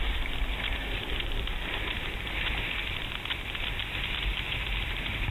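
Wind rumbling and buffeting on the microphone of a body-worn camera, with a faint scratchy crackle of a snowboard gliding over snow.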